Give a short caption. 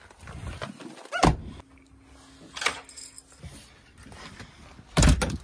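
Handling noises: footsteps, door thuds and keys jangling.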